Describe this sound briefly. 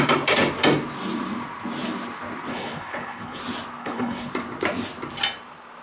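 Four-way cross lug wrench working chrome lug nuts onto the half-inch-20 studs of a van's rear spare-tire carrier: metal clanks and knocks.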